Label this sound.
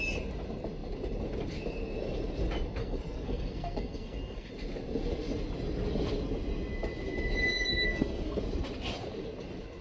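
train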